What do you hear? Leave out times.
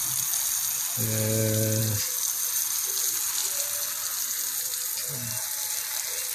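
Garden hose spraying water onto leafy plants: a steady hiss of falling spray.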